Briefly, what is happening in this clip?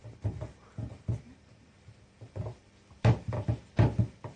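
Long wooden rolling pin rolling out a sheet of dough on a board, with scattered knocks and thumps as the pin bumps the board and the dough is turned.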